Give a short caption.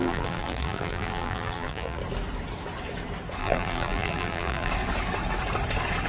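Water trickling and splashing steadily from a small homemade cement tabletop waterfall fountain.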